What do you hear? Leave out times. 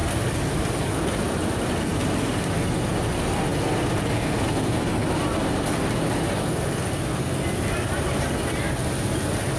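Oyster-omelette starch batter frying in hot oil on a wide black pan.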